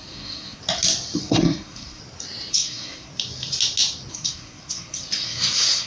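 Small metal clicks and knocks as a steel screwdriver and loose parts work against a black-powder revolver's frame during reassembly, with one louder knock about one and a half seconds in and some rustling as the frame is handled.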